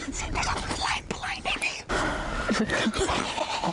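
Several people whispering and talking in hushed voices.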